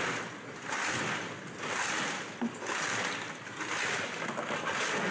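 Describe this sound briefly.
Prodeva recycling crusher breaking up computer and monitor scrap.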